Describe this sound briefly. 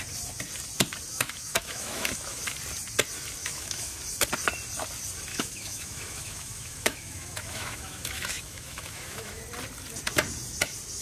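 A bare hand mixing thick, wet jalebi batter of flour and water in an aluminium pot, making irregular sticky slaps and squelching clicks. A steady high hiss runs underneath.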